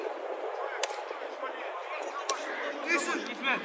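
A football kicked twice during a passing and shooting drill: two sharp thuds about a second and a half apart, echoing slightly, with players' voices calling faintly in the background.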